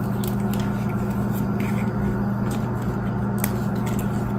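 Thin clear plastic film being peeled off a cured resin coaster: faint crackles and a few small sharp ticks over a steady low hum.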